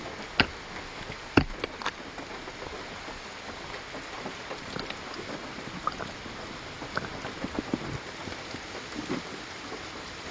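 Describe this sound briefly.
Steady rain falling, with scattered sharp clicks and light taps of small metal parts being handled: a brass alcohol burner and its cross-shaped pot stand set down on a wooden table.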